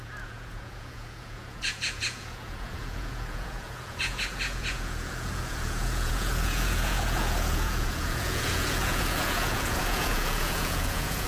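A small bird gives two quick runs of high chirps, about two seconds apart. Then a broad rumbling noise swells up and stays loud, like traffic.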